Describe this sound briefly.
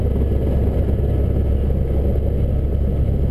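Helicopter engine and main rotor running steadily, heard from inside the cabin as a loud low hum.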